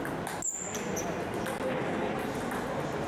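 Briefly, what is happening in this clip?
Table tennis rally: the ball clicking off the rackets and table in turn.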